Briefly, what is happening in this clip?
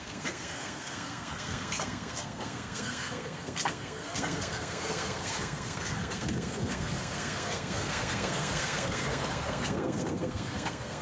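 Freight train of double-stacked intermodal container well cars rolling past, its wheels and couplers giving a steady rumble with scattered clicks and knocks.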